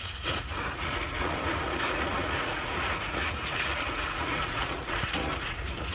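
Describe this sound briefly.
Stick welding on a steel brace: the arc of the welding rod gives a steady crackling hiss.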